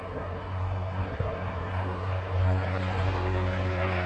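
Road traffic: a steady engine hum with road noise, growing louder about a second in as a vehicle comes nearer.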